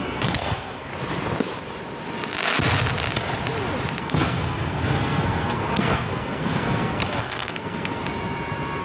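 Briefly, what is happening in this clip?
Aerial firework shells bursting.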